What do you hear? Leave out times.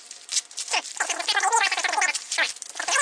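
Padded paper mailer envelope being opened and handled, a dense run of crinkling, scratchy paper-and-bubble-lining rustles as a small item in a plastic bag is slid out.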